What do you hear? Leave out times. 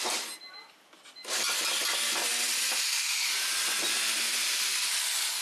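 Cordless drill boring into a wooden block: a short run.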